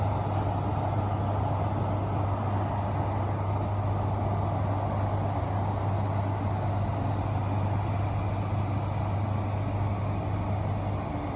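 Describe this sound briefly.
Heathrow Express electric train running, heard from inside the passenger carriage.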